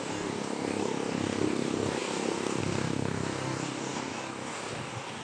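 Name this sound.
engine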